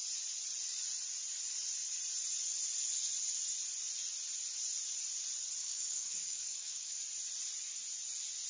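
Food sizzling in a hot frying pan on the stove: a steady, even, high hiss.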